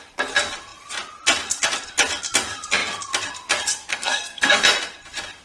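Wooden spoon stirring and scraping roasted sunflower seeds and sultanas around a nonstick frying pan: an irregular run of clicks and scrapes, several a second.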